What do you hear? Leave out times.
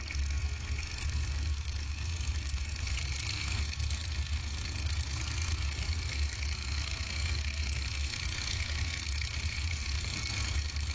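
Chevrolet 283 small-block V8 in a hot-rodded Ford Model A pickup, running steadily with a low rumble as the truck drives along.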